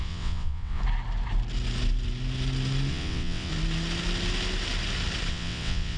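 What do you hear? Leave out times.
Car engine accelerating hard, its pitch climbing in long rises, holding steady.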